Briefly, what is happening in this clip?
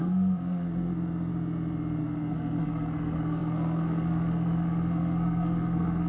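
Honda CB300R's single-cylinder engine through its stock exhaust, running at a steady cruising pitch.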